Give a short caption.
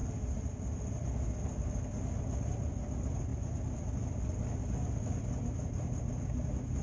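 Dirt late model race car's V8 engine running, heard from inside the cockpit.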